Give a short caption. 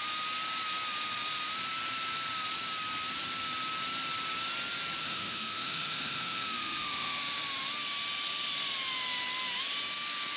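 Small high-speed rotary grinder with an abrasive disc whining steadily with a hissing edge while it scuffs the friction face and chamfers the edges of a brake pad. Its pitch sags slightly under load.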